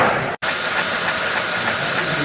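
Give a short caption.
Steady production-line machinery noise.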